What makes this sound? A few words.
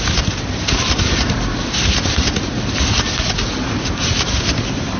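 crochet hook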